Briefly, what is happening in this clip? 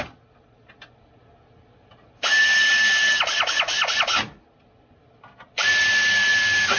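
Pneumatic air ratchet tightening the 10 mm radiator mounting bolts. It starts with a series of short blips.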